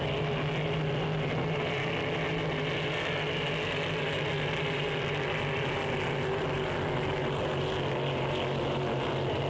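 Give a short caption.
Racing hydroplanes' engines running flat out on the course, a loud, steady drone with a strong low hum.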